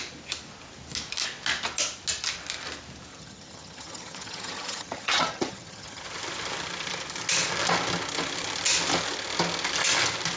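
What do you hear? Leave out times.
Bicycle rear hub ratcheting as the wheel spins.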